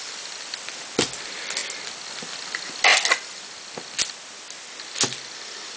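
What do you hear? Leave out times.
Kitchen knife chopping and trimming hard, brittle salt-soap bars: sharp, irregular knocks and clicks.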